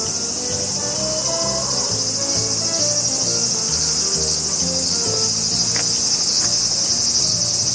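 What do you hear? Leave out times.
Cicada chorus.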